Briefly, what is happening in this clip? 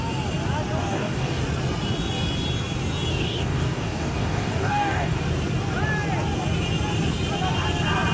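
Steady drone of many motorcycle engines and wind rushing past the microphone while riding in a crowded convoy, with repeated short shouts and whoops from the riders throughout.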